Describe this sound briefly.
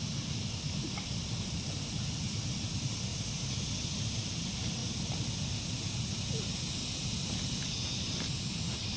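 A steady, high-pitched chorus of insects over a low rumble.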